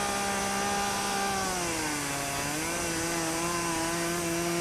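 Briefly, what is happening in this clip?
Chainsaw engine running at high revs.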